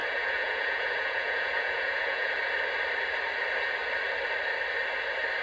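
Cobra 19 Ultra III CB radio's speaker giving a steady, even hiss of static on channel 19. Its busy light is lit: the squelch is open on an occupied channel, so the operator cannot transmit yet.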